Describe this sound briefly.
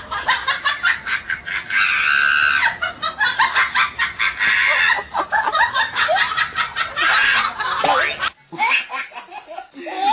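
People laughing hard in rapid ha-ha bursts.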